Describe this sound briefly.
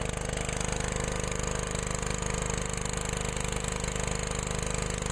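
Honda GCV190 engine on a Ryobi gas pressure washer running at full throttle under load, with the hiss of the water jet from the spray wand.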